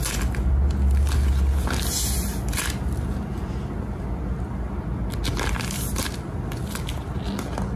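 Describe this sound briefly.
Homemade tape-covered paper squishies being squeezed and handled, giving irregular crinkling and crumpling of paper and tape with occasional sharp crackles.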